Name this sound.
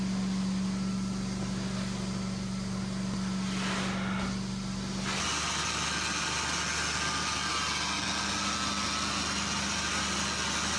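carpet extractor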